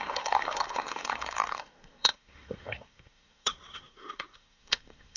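Tea being poured, a steady pour for about two seconds, followed by a few light, separate clinks.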